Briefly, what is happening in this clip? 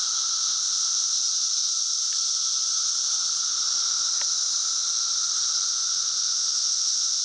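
Dense chorus of Brood XIV periodical cicadas: a loud, steady, high-pitched drone with a weaker, lower hum beneath it.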